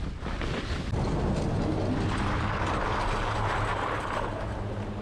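Wind rushing over a helmet-camera microphone during a ski run, with skis hissing and scraping over cut-up snow; the scraping is loudest in the middle.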